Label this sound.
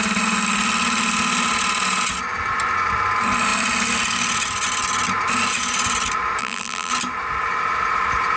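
wood lathe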